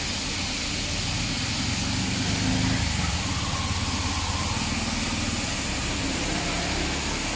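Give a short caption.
Gravity-feed air spray gun hissing steadily as compressed air atomises finish onto a wooden armchair.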